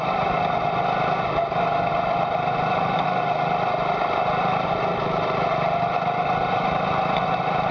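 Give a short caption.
Quarter midget's small single-cylinder Honda engine running in a steady drone at an even throttle, its pitch wavering only slightly, heard from the car's own onboard microphone.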